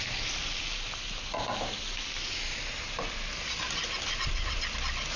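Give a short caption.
Shredded boiled chicken, shrimp and sliced mushrooms sautéing in butter in a frying pan: a steady, gentle sizzle.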